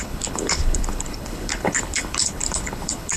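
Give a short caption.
Bengal kitten, about six weeks old, suckling from a bottle nipple.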